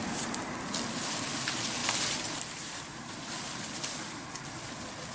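Rustling and faint crackling of peach-tree leaves and dry grass as ripe peaches are picked, over a steady rushing background noise.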